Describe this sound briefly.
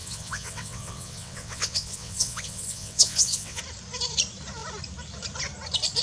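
Newborn baby macaque crying in short, high-pitched squeals and shrieks, repeated in clusters, while being dragged over dry leaves by its mother.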